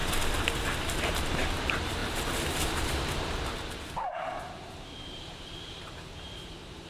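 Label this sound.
dog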